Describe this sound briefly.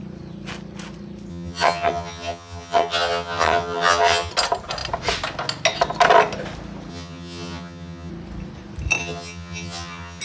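Metal parts and tools clinking and knocking during repair work.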